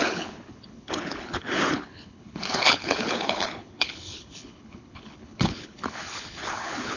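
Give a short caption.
Die-cast toy cars being pushed and handled on a fabric play mat: irregular scraping and rustling in bursts, with a couple of sharp clicks.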